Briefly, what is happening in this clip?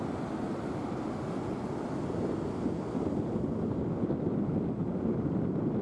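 Wind buffeting the microphone over a steady rush of ocean surf breaking on a sandy beach.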